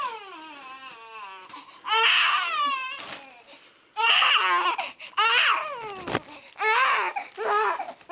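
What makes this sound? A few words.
baby cry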